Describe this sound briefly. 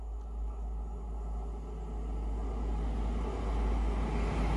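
A Midland Pullman HST set, powered by class 43 power cars 43046 and 43055, passes at speed.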